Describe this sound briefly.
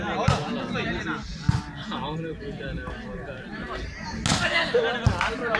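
Volleyball being struck during a rally: several sharp smacks of hand on ball.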